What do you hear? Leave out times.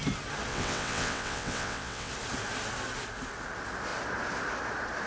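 Wind and heavy rain of a severe storm heard from inside a vehicle on a wet highway: a steady rushing hiss over a low rumble that slowly grows quieter.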